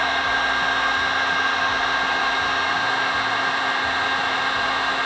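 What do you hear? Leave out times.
Handheld electric heat gun running, its fan blowing hot air onto a hard-plastic drone part to soften it for bending. A steady rushing hiss with a thin high whine and a low hum.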